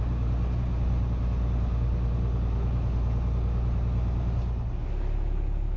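Fendt Favorit 818 tractor's six-cylinder diesel engine running under load, heard from inside the cab as a steady deep drone. Its low note changes about four and a half seconds in.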